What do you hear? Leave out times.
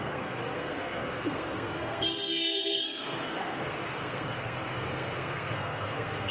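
Steady street traffic noise.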